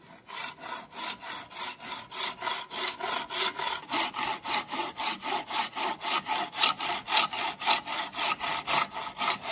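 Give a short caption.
Wood-and-epoxy bowl spinning on a wood lathe while being sanded by hand, a steady rasping scrape.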